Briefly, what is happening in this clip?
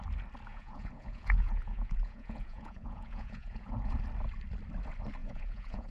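Sea water sloshing and splashing around a camera held at the surface in a light chop, with sharp wave slaps at irregular moments.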